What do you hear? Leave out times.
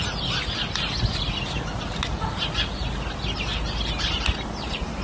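Small birds chirping and twittering steadily in the background, with a few sharp ticks scattered through.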